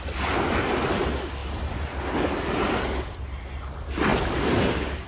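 Small waves washing up onto the sand in three surges. About five seconds in, a beagle breaks into a loud, high bay, a held, wavering howl at the waves.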